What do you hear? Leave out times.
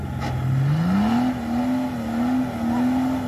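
Off-road truck's engine running hard at high revs as it pushes through deep mud and water.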